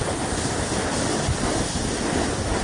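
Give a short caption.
Steady rushing and scraping of a snowboard sliding over snow, with wind on the microphone.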